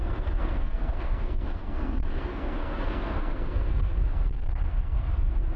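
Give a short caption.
Jet engines of Boeing 737s landing, their noise running continuously and swelling as an aircraft flares and touches down, under heavy gusting wind rumble on the microphone.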